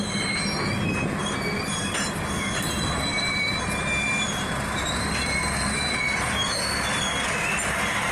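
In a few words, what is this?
freight train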